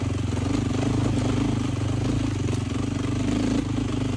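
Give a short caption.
Dual-sport motorcycle engine running while the bike is ridden.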